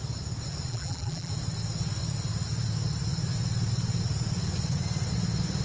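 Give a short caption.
Outdoor ambience.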